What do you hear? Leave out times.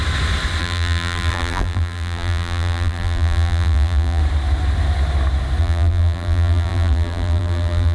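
Microlight trike's engine and propeller running as it rolls along the runway.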